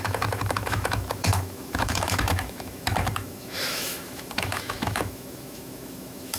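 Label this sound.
computer keyboard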